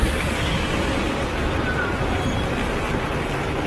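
Steady wet-weather city street noise: an even hiss of rain and traffic on wet roads, with two brief knocks right at the start.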